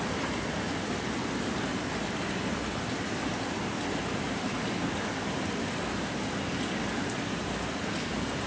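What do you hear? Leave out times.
Steady splashing, trickling water of a saltwater aquarium's circulation, unchanging throughout, with a faint steady hum underneath and tiny scattered ticks.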